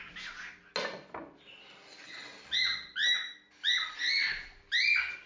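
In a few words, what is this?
wood board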